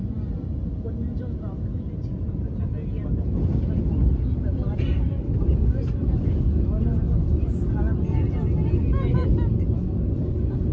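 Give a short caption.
Interior running noise of a moving Vande Bharat Express coach.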